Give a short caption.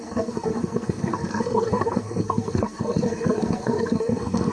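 Underwater bubbling and rushing water, loud and churning.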